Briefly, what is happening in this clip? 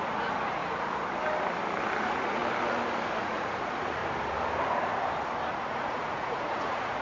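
Busy city street ambience.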